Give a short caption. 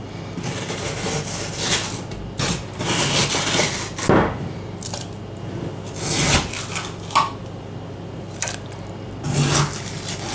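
Scattered clinks, knocks and scrapes of ingredients going into a stainless steel blender jug.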